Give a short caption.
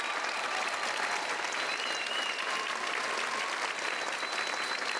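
Arena audience applauding steadily, with a few high shouts from the crowd rising above it now and then.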